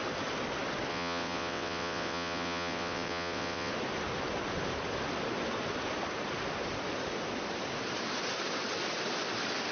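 Steady rush of wind and running river water. About seven and a half seconds in, it turns louder and hissier as the rushing of a shallow, stony rapid takes over.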